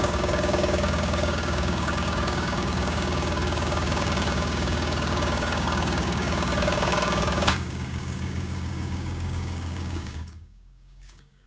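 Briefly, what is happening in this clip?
Electric scroll saw running steadily with its stock pin-end straight blade stroking up and down through a wooden block.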